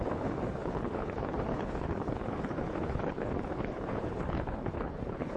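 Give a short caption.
Wind buffeting the microphone of a pole-mounted camera on a tandem paraglider in flight: a loud, steady rush of air noise.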